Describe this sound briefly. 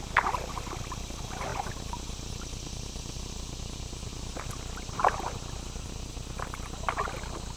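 Kayak paddle strokes.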